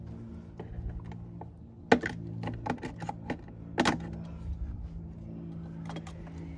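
Scattered sharp clicks and light clatter of a knife and gloved hands working at a plastic engine valve cover, cutting out a zip tie that held the new gasket in place. Two louder snaps come about one and a half and three and a half seconds in, over a steady low hum.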